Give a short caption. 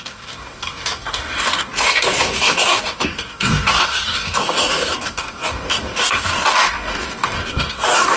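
Scissors snipping paper, cutting around the printed design of a paper label: faint, short snips in irregular clusters with pauses between them.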